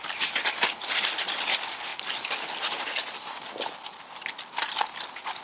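Dogs' paws and footsteps rustling and crunching through dry fallen leaves in a quick, irregular crackle, busiest in the first half and thinning to scattered crunches later.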